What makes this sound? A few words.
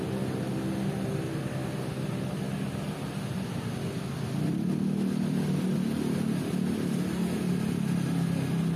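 vehicle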